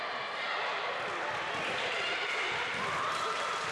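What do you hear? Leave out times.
Many high-pitched girls' voices shouting and calling out at once during a volleyball rally, with a few sharp thuds of the ball being hit.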